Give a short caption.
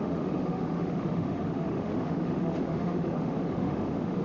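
Steady cabin noise of an Airbus A320-216 in cruise, heard from a window seat: the rush of air along the fuselage mixed with the sound of its CFM56 engines, with a thin steady tone above it.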